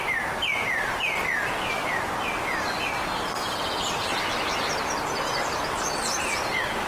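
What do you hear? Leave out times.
A songbird singing.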